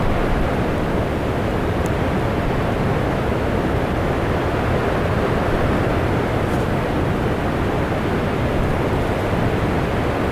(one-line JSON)
{"title": "neoscenes: wind in the pines", "date": "2011-12-18 18:00:00", "latitude": "40.04", "longitude": "-105.38", "altitude": "2150", "timezone": "America/Denver"}